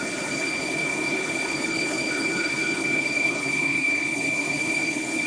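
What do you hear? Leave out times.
Air rushing through an aeroacoustic flow-test duct, with a loud, steady high-pitched whistle from a flow-excited cavity resonating against its piezoelectric membrane. An even rush of air noise lies beneath the whistle.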